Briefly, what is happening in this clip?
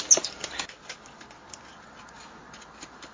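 Sparse small clicks, ticks and light rattles of the metal tape deck and its tiny screws being handled as a camcorder is taken apart.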